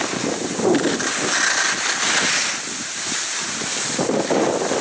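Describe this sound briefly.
Wind buffeting the microphone while skiing downhill, mixed with the hiss and scrape of skis carving on packed snow, swelling and easing unevenly through turns.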